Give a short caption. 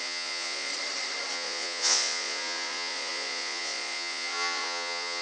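Badminton rackets striking a shuttlecock during a rally.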